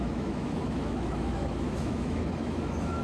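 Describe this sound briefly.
Tokyu 5050 series electric train at a standstill with its equipment running, a steady low rumble.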